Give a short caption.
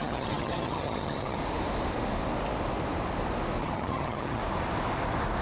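Steady city street background noise with a low rumble, as heard while walking through a shopping street.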